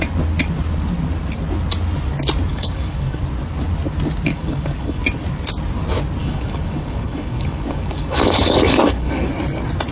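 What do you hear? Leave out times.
Biting and chewing a mooncake close to the microphone, with mouthfuls of thick oat bran paste taken from chopsticks: many small crunches and mouth clicks over a steady low hum.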